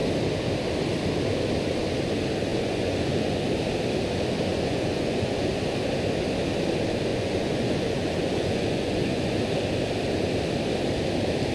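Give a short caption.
Water pouring over a low dam spillway: a steady rushing roar.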